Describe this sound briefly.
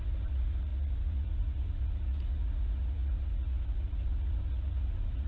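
A loud, steady low hum with no other events.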